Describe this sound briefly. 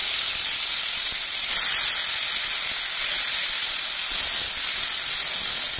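Marinated mutton pieces sizzling loudly and steadily in hot oil in a stainless steel frying pan.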